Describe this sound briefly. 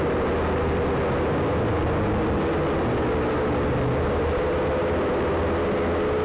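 WLtoys V222 quadcopter's small electric motors and propellers whining steadily, heard from on board the quad, the pitch wavering a little as the throttle changes.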